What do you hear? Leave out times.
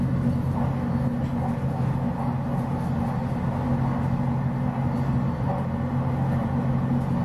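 Diesel railcar of a JR Shikoku limited express running at speed, heard from inside the driver's cab: a steady low engine drone under the clatter and rush of wheels on rail.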